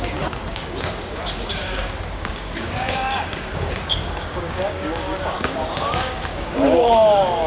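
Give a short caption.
Football being kicked and bouncing on a hard outdoor court in a five-a-side game, sharp thuds scattered through, over players' shouts and calls.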